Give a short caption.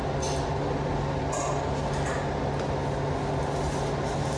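Steady low room hum with a few short clicks and knocks scattered through it, from plastic water bottles being picked up, handled and opened on a table.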